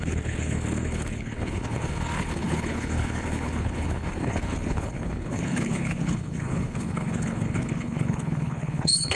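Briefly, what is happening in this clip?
A vehicle engine running on the move, its pitch shifting up and down, under steady road and wind noise from travel along a wet road.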